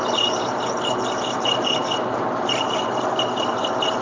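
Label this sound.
metal lathe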